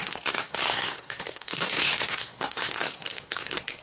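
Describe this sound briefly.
Thin clear plastic LEGO parts bag crinkling as it is handled and emptied, with small hard plastic LEGO pieces clicking and clattering onto a wooden tabletop.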